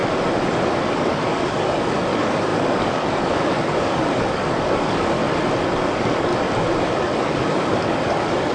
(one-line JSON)
{"title": "Seymour Valley Trailway", "date": "2011-08-04 12:23:00", "description": "Lower Seymour conservation reserve, north vancouver", "latitude": "49.37", "longitude": "-123.00", "altitude": "138", "timezone": "America/Vancouver"}